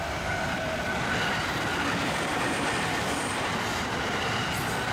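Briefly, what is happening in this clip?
Keikyu Line electric trains passing over a level crossing: a continuous loud rumble of steel wheels on rail with no break.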